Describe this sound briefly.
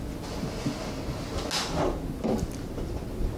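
Cardboard tyre packaging being handled.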